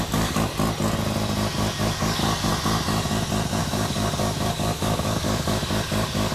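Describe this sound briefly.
Mazda RX-7's rotary engine idling, with a rapid, even pulsing beat.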